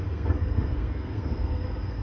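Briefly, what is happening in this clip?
Meitetsu 6800 series electric commuter train running, heard from inside the front car: a low rumble with irregular clacks as the wheels cross rail joints and the station points.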